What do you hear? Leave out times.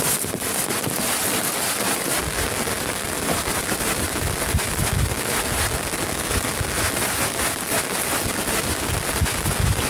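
Heavy rain pattering steadily on a tarp, dense with small drop impacts.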